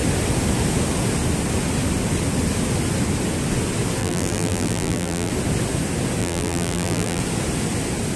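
Steady rushing noise of wind and surf on a sandy beach, heaviest in the low end and unbroken.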